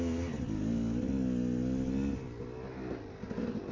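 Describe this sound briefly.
250 cc two-stroke dirt bike engine being ridden, its revs rising and falling several times as the throttle is worked.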